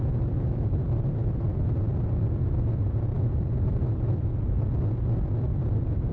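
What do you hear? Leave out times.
Wind buffeting the outdoor camera microphone: a loud, steady low rumble with no let-up.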